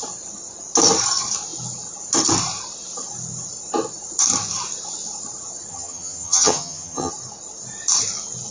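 Wire-mesh skimmer knocking and scraping against the side of a metal kadai, about nine irregular sharp knocks, while gulab jamun balls are turned in hot oil. Under the knocks is the faint sizzle of the oil frying.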